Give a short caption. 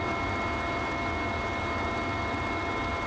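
Helicopter in flight heard from on board: a steady, loud mix of rotor and engine rumble with a constant high turbine and gearbox whine.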